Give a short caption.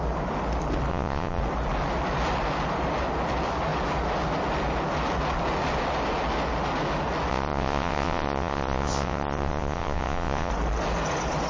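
Steady wind rush over an action camera's microphone while riding, with a constant low rumble underneath.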